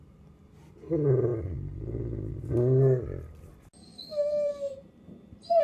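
A dog vocalizing: deep, grumbling vocal sounds with shifting pitch for a couple of seconds, then a higher, steady whine, and a second whine that slides down in pitch near the end.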